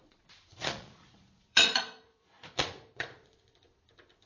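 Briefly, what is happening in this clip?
A few separate knocks of objects set down on a wooden table.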